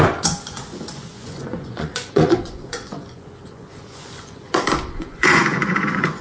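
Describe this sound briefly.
Plastic blender jar and lid knocking and clunking as they are lifted off the base, set on the countertop and pulled apart.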